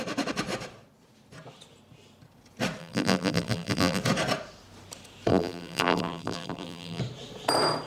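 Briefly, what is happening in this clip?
Tools working a piece of wood.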